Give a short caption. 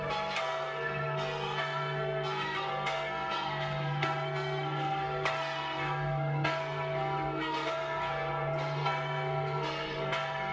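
Full peal of church bells.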